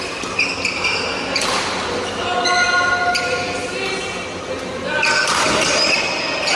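Badminton court sounds echoing in a large hall: sneakers squeaking on the court floor and sharp knocks of rackets hitting a shuttlecock, busiest about five and a half seconds in.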